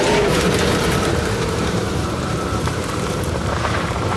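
Tyres of a Ford F-150 Lightning electric pickup rolling through puddles and mud, a steady splashing hiss that eases after the first half-second.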